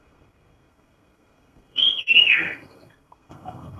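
A short, loud, high-pitched chirp-like whistle about two seconds in, in two parts, the second sliding down in pitch, followed by faint low rustling.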